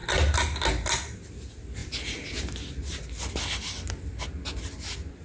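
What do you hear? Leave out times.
Pull chain and speed switch of a Hunter Silent Breeze ceiling fan clicking as the chain is pulled.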